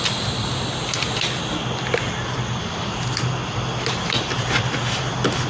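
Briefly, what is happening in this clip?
Scattered sharp clicks and taps from hands working on a cardboard-wrapped target box.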